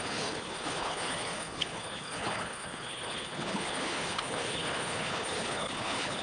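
Steady high-pitched chirring of summer insects, pulsing evenly, over a low outdoor hiss, with a single short tick about one and a half seconds in.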